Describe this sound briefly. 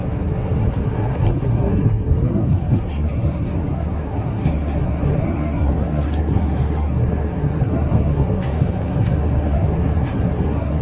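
Steady running rumble of an InterCity 225 passenger coach at speed, heard inside the saloon: wheels rolling on the rails, with a few sharp clicks and knocks.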